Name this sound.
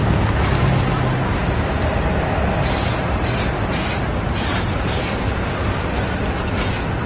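spray can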